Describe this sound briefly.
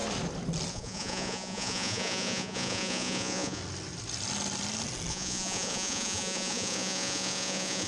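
Demolition derby car's V8 engine heard from inside the cab, revving up and falling back over and over as the car accelerates and backs off.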